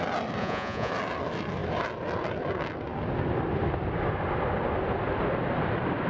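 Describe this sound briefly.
F-16 fighter's single jet engine at high power during a display pass.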